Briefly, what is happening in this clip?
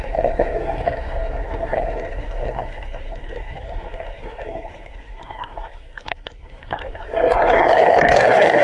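Muffled rushing and gurgling of water heard through an underwater camera.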